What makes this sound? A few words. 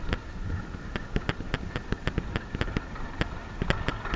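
farm machinery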